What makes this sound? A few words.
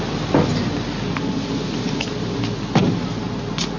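traffic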